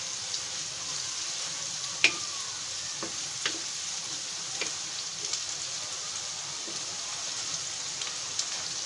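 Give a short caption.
Sliced onions sizzling in hot oil in a frying pan while a spatula stirs them through. Scattered light clicks of the spatula against the pan cut through.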